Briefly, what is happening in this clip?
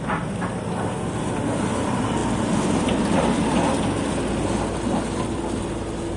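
Hitachi ZX140W-5B wheeled excavator's diesel engine running as the machine drives and works.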